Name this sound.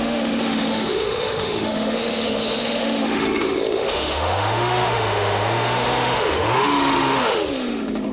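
chainsaw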